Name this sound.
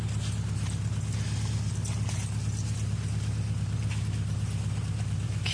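rumble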